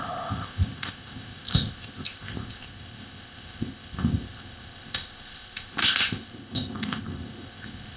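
Scattered light clicks and knocks from handling a rotary fly-tying vise and a small UV torch, the loudest a sharp double click about six seconds in.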